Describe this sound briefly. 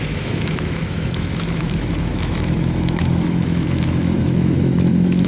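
Plastic and foil toy packaging crinkling and tearing as it is pulled open, with scattered sharp crackles.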